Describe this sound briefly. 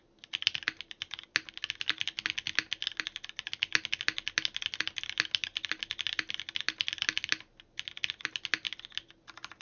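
Typing on a custom 60% mechanical keyboard (roywerkz Integral) with lubed Cherry MX Black linear switches in an aluminium plate and GMK keycaps.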